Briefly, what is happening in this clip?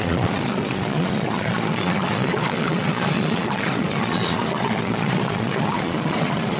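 Steady roadside traffic noise with scattered light clicks and knocks throughout.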